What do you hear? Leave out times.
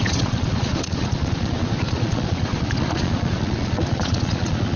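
Water sloshing and trickling, with frequent sharp clicks and splashes over a steady low hum.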